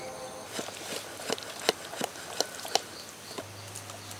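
Steel ladle and steel pot of dosa batter being handled: a run of sharp clicks and knocks, loudest about two and three seconds in. A low steady hum comes in near the end.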